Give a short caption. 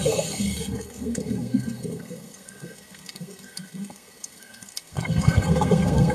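Scuba diver breathing through a regulator underwater.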